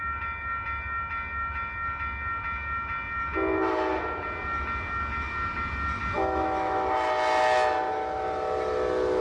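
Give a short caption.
Amtrak P42 diesel locomotive's air horn sounding its grade-crossing warning.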